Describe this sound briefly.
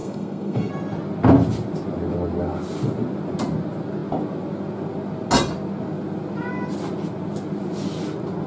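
Kitchen handling sounds at a stove: a glass bowl and dishes being moved.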